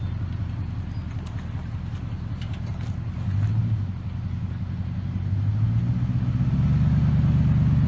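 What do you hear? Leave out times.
An engine idling with a steady low hum.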